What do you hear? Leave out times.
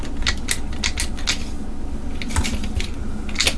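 Light, irregular clicking and tapping, about a dozen sharp clicks, from small integrated-circuit chips and a small hand tool being handled on the bench.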